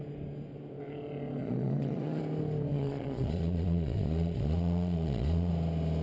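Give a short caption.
Onboard sound of a Skip Barber open-wheel formula race car at speed: the engine runs hard under heavy wind rush, its pitch rising and falling through gear changes.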